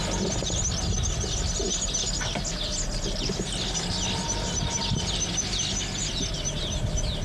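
A chorus of small birds chirping and twittering rapidly and without a break, with a low rumble underneath and a few soft knocks, the loudest near the end.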